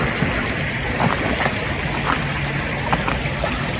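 Spring water trickling and splashing out of drainage pipes, with a steady rushing noise underneath and scattered small splashes.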